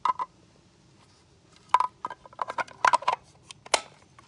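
Short, sharp plastic clicks and clacks in small clusters from handling a Dewalt 20V battery adapter and its wiring connectors.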